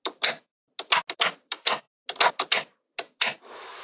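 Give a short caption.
Small magnetic balls snapping together: about eighteen sharp clicks in quick clusters of two to four.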